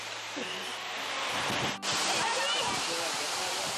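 Henrhyd Falls, a tall waterfall, pouring steadily into its plunge pool: an even hiss of falling water that jumps louder and brighter at a sudden break about halfway through. Faint voices sound under it.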